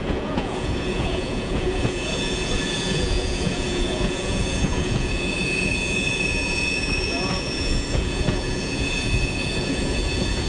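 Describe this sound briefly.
A Czech class 749/751 diesel-hauled passenger train running along a branch line, its wheels squealing in thin, steady high tones over the rumble of the coaches.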